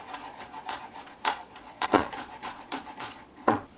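Chef's knife chopping garlic on a wooden cutting board: a run of irregular knocks of the blade on the wood, with a few louder strikes.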